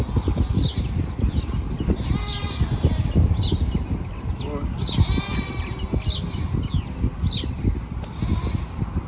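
Low rumble of wind on the microphone, with a bird repeating a short falling call about once a second. Two longer wavering animal calls come about two and four and a half seconds in.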